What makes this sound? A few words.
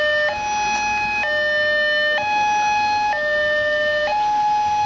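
level crossing alarm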